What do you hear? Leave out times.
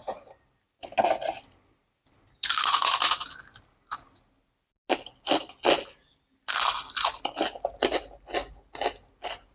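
Close-miked eating: loud, crisp crunching as bites are taken from fried kerupuk crackers, several times over.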